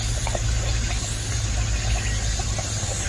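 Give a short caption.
Dogs licking and chewing food from a hand, with faint scattered smacking clicks, over a steady background of insects chirring.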